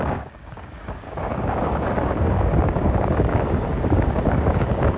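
Wind rushing over the microphone of a camera on a moving motorcycle, a dense low rumble with no clear engine note. It drops away briefly about half a second in, then builds back up and stays steady.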